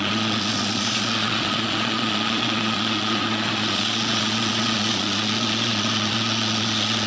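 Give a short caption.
Plasser & Theurer 09-32 CSM continuous-action tamping machine working the track.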